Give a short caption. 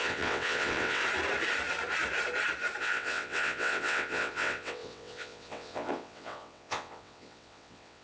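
Hand saw cutting through a piece of wood clamped in a bench vise, in rapid back-and-forth rasping strokes.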